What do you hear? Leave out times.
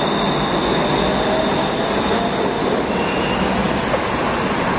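A Bangkok BTS Skytrain EMU-A1 (Siemens) electric train pulling out of an elevated station. It gives a steady running noise of motors and wheels on the rails, with high steady tones over it. It starts and stops abruptly.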